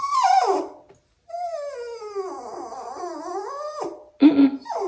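A small, over-excited dog whining and grumbling: a long wavering whine of a couple of seconds, then short louder vocal bursts near the end. The dog is complaining in frustration, too wound up and impatient to go out.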